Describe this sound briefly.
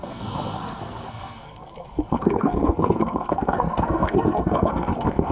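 A scuba diver's regulator exhaust bubbles heard underwater close to the camera.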